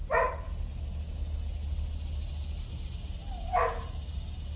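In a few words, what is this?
dog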